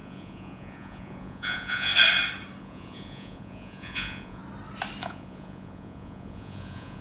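Metal spoon scraping thick sauce out of a stainless steel bowl: a loud ringing scrape about one and a half seconds in, a shorter one a couple of seconds later, then two quick clinks of the spoon against the bowl.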